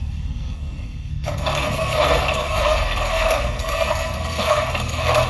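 A steel piston ring end being ground on a piston ring filer: a steady rasping grind that starts abruptly about a second in and cuts off at the end, opening the top ring's end gap a little at a time toward 0.024 in.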